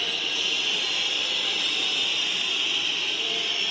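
Loud, steady din of a packed basketball arena crowd.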